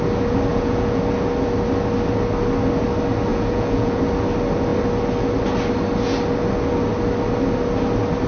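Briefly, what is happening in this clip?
A few light clicks and knocks as parts are handled on a Porsche Cayman S engine.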